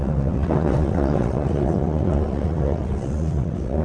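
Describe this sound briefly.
Moscow Metro 'Moskva-2020' (81-775/776) train running between stations, heard from inside the carriage: a loud, steady rumble with scattered clicks and knocks from the wheels on the track.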